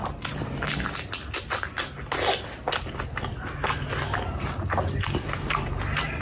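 Close-miked eating sounds: a person chewing and biting into spicy curry, with irregular wet mouth smacks and clicks.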